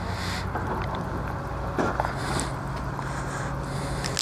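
Engine idling steadily with a low hum, and a single sharp click near the end.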